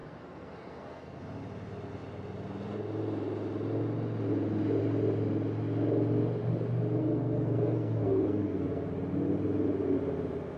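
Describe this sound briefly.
Nissan Navara four-wheel drive, towing a trailer, driving through a deep river crossing.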